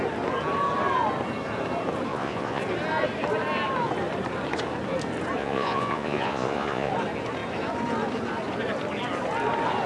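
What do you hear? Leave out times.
Spectators at a cross-country course calling out and shouting encouragement to passing runners, single raised voices rising and falling at scattered moments.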